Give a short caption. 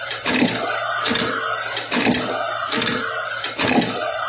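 Flatbed inkjet printer running as it direct-prints poker chips.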